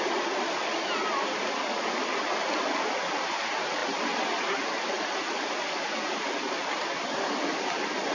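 Steady rushing of a shallow river running over a stony bed, with a faint bird chirp about a second in.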